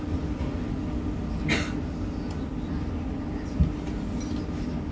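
Inside the upper deck of a London double-decker bus: a steady low rumble from the bus running, with a faint steady hum. A brief hiss comes about two seconds in and a short low thump near four seconds.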